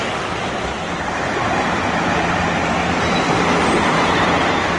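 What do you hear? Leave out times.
Small waves breaking and washing up a sandy beach.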